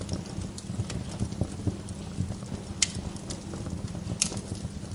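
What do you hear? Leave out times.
Wood fire burning and crackling faintly.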